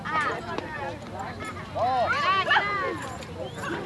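Several high-pitched voices calling and shouting over one another, the loudest calls about two seconds in.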